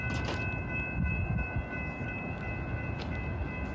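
A distant train approaching with a low rumble, a few soft thumps about a second in, under a steady high ringing of several pitches sounding together.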